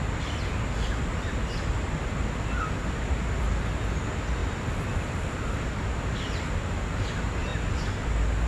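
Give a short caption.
Outdoor nature ambience: a steady hiss with a constant high insect drone, and a few short, high bird chirps scattered through.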